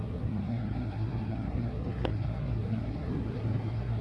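A steady low hum with no change in level, and one faint tick about halfway through.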